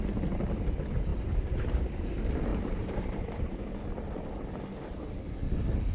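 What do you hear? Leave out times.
Mountain bike riding down a rough dirt trail: wind buffeting the microphone over the noise of the tyres on dirt and the bike rattling over bumps.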